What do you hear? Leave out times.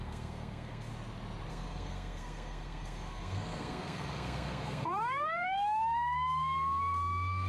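2007 Spartan fire engine pulling away with its engine running.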